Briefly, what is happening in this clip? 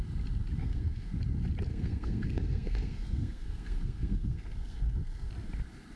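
Wind buffeting the microphone.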